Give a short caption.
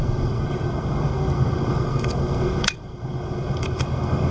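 Distant Eurocopter EC175 twin-turbine helicopter in flight.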